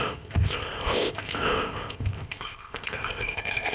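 Person drinking cola from a glass mug: wet sipping and swallowing sounds, with a few soft low thumps.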